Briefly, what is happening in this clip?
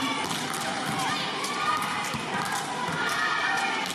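Many high women's voices calling and shouting over one another, volleyball players during a passing warm-up, with scattered sharp thuds of balls being struck.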